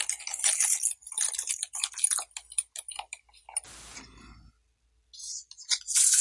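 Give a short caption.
Slime crackling and squishing in irregular clusters as a silicone pop-it toy is pressed into it.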